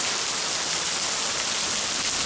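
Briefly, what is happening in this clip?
Heavy rain pouring down steadily, a dense hiss of downpour on the street and roofs.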